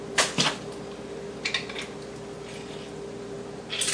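Handheld plastic lime squeezer: two sharp clicks about half a second in, then a brief squeezing noise near the end as a lime half is pressed.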